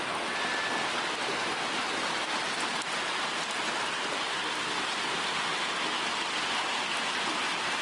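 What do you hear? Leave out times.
Heavy summer hail, stones about the size of quail eggs, pelting down on pavement and parked cars: a steady, dense rattle of countless impacts, much like a downpour.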